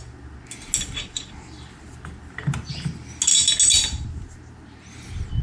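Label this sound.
metal hardware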